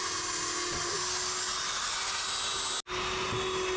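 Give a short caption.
Corded electric drill running steadily as it bores holes through a plastic drum.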